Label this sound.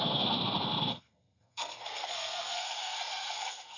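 lawn tractor engine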